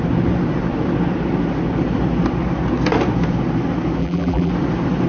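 Steady low room hum, with one brief sharp click about halfway through as the plastic blister pack of a toy car is handled.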